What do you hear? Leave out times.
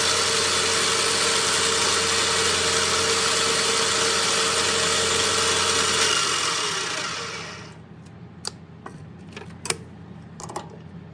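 An electric power tool motor runs at steady speed with a constant whir.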